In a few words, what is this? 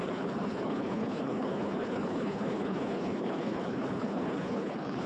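propeller aircraft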